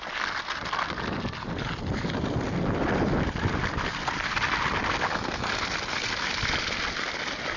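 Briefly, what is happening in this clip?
Steady hiss and scrape of sled runners sliding downhill over snow, mixed with wind buffeting the microphone.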